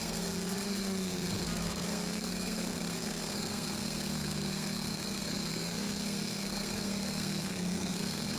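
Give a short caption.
FPV quadcopter's brushless motors and propellers whining in flight, heard from the camera on the quad itself. It is a steady, loud drone with a low hum and a high whine whose pitch wavers up and down as the throttle changes.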